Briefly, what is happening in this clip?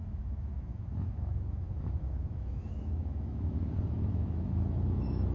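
Portable generator engine running steadily, a continuous low hum.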